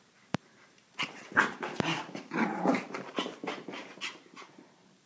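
Small Maltese dog making rough, breathy play noises in a run of short sounds from about one and a half to four and a half seconds in, after two sharp clicks near the start.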